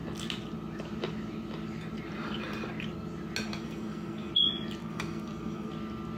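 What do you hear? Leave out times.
Wooden chopsticks clicking against a plate a few times.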